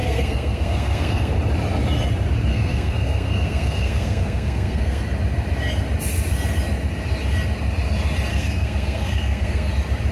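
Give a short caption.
Freight cars of a CSX manifest train rolling past close by: a steady heavy rumble of steel wheels on rail.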